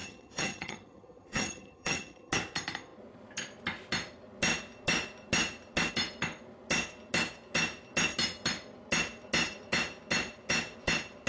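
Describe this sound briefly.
Hand hammer forging a red-hot damascus san-mai knife blade on a steel anvil.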